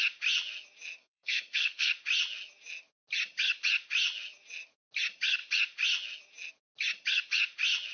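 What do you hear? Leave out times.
Monkey chattering.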